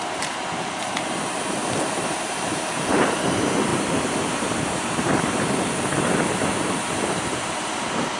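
Passenger train rolling past the platform: a steady rumble of wheels on rails that swells about three seconds in, with a few short clacks.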